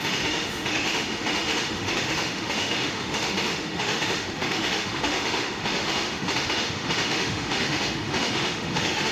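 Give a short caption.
Indian Railways goods train of covered wagons passing close by behind an electric locomotive: a steady, regular clickety-clack of wheels over rail joints with running rumble.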